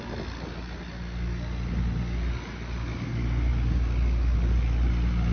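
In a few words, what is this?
engine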